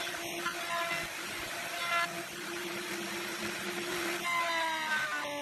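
Electric woodworking cutter's motor whining steadily with the rasp of wood being cut; about four seconds in its pitch sags for a second or so as the blade bites into the wood under load.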